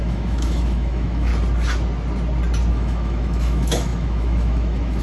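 A few faint clicks and one sharper metal-on-glass clink about four seconds in as a canning lid and screw band are handled and set on a filled glass jar, over a steady low hum.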